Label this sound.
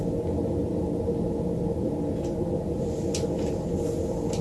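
turntable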